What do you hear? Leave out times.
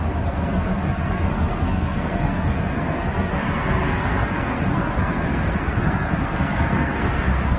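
G class diesel locomotives running slowly under load, a steady engine rumble with a few metallic clanks from the train.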